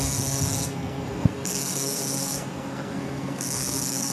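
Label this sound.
electric fishing machine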